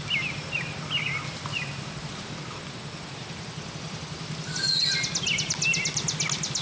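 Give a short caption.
Ride-on live-steam model of South Side Rapid Transit steam locomotive No. 46 running, its exhaust beating in fast, even chuffs that grow louder as it approaches.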